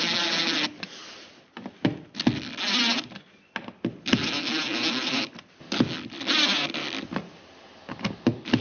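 Cordless drill-driver running in short bursts, five times, with brief pauses and clicks between, driving screws into small fittings on a boat console.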